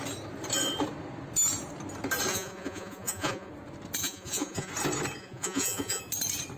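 Metal hand tools (T-handle wrenches, spanners and screwdrivers) clinking and clattering against each other and a concrete floor as they are pulled out of a plastic jug and dropped in a pile. The clinks are sharp and irregular.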